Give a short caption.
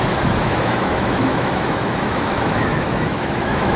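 Heavy rain pouring steadily, with gusts of wind through the trees.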